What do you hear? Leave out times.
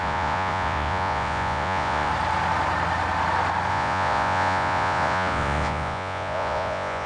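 KrAZ-255 6x6 truck's V8 diesel engine running as the truck drives off-road.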